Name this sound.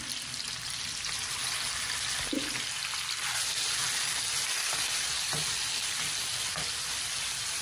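frying meat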